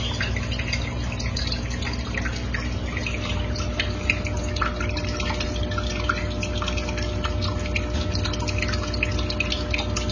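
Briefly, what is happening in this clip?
Water dripping and trickling in a planted paludarium, over a steady low hum.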